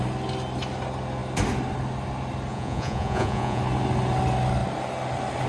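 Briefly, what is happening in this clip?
Toyota 5SDK5 skid steer loader's engine running steadily under load.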